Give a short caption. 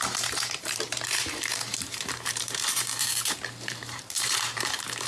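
Foil trading-card pack being torn open by hand.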